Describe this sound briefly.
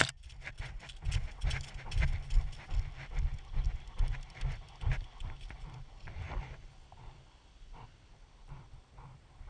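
Tracking dog sniffing and snorting close to the microphone as it works through forest undergrowth, with constant scraping and rustling of brush and fur against the camera.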